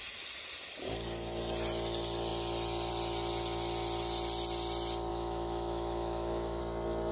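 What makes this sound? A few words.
spray gun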